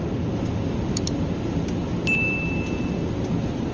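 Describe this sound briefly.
Steady low cabin noise inside an Airbus A320 airliner.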